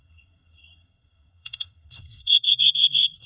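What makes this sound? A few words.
flycatcher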